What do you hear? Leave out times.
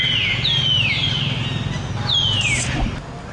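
Shrill animal calls, each sliding down in pitch, repeated many times, sometimes in quick pairs, over a low steady hum.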